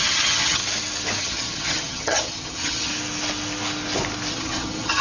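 Metal spoon stirring and scraping a frying fish and water mimosa mixture around a metal wok over a steady sizzle, with a few sharp metal-on-metal scrapes about two seconds in and a cluster near the end.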